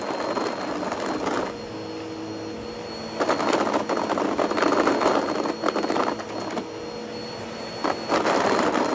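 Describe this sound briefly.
Bissell CleanView upright vacuum running with a steady motor hum and a high whine.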